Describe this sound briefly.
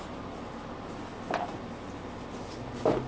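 A wooden chopstick poking and scraping at the packing tape on a cardboard box, and the box being handled, giving irregular sharp taps and knocks.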